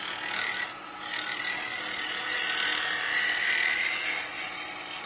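Turning tool cutting inside a spinning alder blank on a lathe, a steady scraping hiss as the inside of the pot is hollowed out. Two cuts, with a short break about a second in; the second cut is longer and carries a faint high whine.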